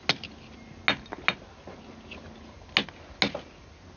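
Hard pieces clicking and tapping as a hand sorts through charcoal and ash on a stone hearth: about five sharp, separate clicks at uneven intervals.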